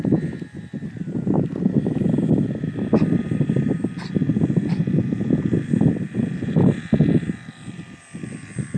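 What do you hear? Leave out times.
Thin, steady whine of a radio-controlled Extra 260 model plane's motor.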